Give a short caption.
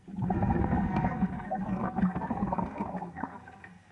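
Scuba diver breathing on a regulator underwater.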